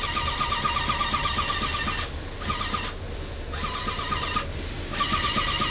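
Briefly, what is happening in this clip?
Motor-driven spray equipment running with a steady high whine over a hiss.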